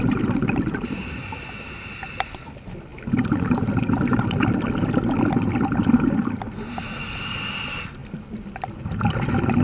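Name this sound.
scuba breathing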